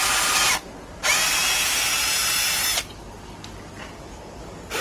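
Cordless drill boring a pilot hole into pallet wood, drilled so that a long screw won't split the board. The motor runs, stops for about half a second, then spins up again and runs for about two seconds before stopping. A short click follows near the end.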